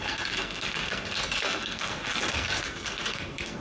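Plastic candy packaging crinkling and clicking irregularly as it is handled and opened, loudest about one and a half seconds in.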